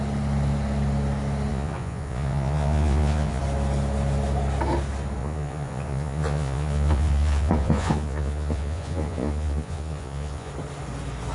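A few sharp metal clinks from hand work on a car's steering tie rod, the loudest about seven and a half seconds in, over a steady low hum.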